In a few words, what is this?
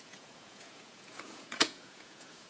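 card handling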